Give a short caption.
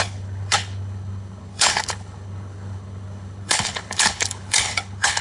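A bat whacking a small plastic ceiling fan.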